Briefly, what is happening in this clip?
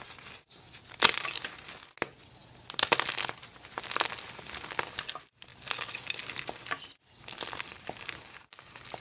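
Dyed gym chalk being crumbled and crushed by hand: a steady powdery crunching, broken by frequent sharp snaps and cracks as chunks break apart between the fingers.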